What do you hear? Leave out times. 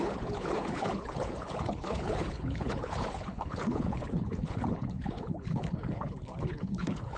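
Water rushing and splashing against the pram bow of a small SCAMP sailboat moving under sail, a dense, uneven hiss full of small splashes.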